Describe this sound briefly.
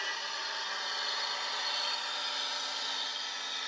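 Remote-controlled Claas Xerion model tractor driving: a steady mechanical whine from its electric drive and gearing.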